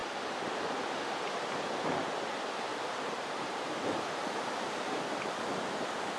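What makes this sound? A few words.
outdoor ambience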